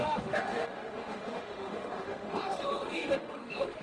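Spectators' voices at a football ground: indistinct chatter and calls from the crowd, with no clear commentary.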